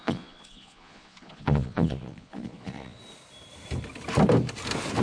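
Knocks and thumps against a canoe as a landing net holding a smallmouth bass is brought aboard and the fish is handled, with the loudest clattering burst about four seconds in.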